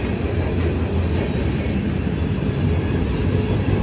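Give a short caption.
Cars of a CSX freight train rolling past close by: a steady, loud rumble of steel wheels on the rails, with a faint wheel squeal over it.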